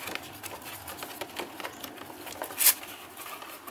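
Rummaging by hand through things on a studio table: a run of small irregular rustles and taps, with one louder sharp rustle about three seconds in.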